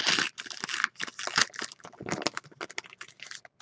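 Trading-card pack wrapper being torn open and crinkled by hand: a dense run of crackling in the first second and a half, then sparser crinkles and clicks.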